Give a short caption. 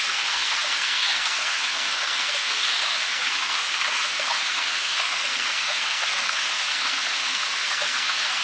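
Small stream running steadily.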